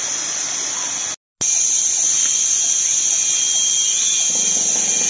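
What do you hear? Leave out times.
Tropical forest insect chorus: a steady, high-pitched drone.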